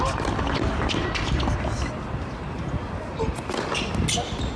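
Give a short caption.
Tennis ball being struck by rackets and bouncing on the court during a rally, as a series of sharp pops at irregular intervals, starting with a serve.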